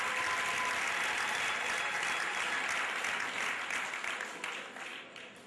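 Audience applauding, a dense patter of many hands clapping that thins out and fades over the last second or so.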